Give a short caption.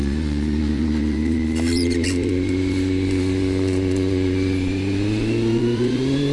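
Kawasaki Z750R's inline-four motorcycle engine idling steadily.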